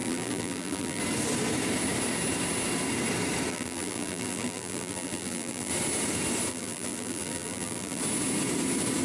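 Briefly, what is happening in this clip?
Control-panel air conditioner running: a steady low drone with a few faint, constant whining tones above it.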